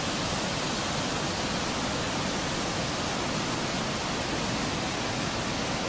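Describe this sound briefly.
Waterfall: white water rushing over rock rapids, a loud, even rush with no let-up.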